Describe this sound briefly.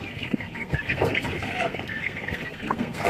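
A large flock of young chickens clucking and chattering continuously, many short overlapping calls, with a few sharp knocks now and then.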